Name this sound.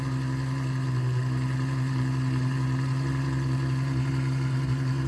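car engine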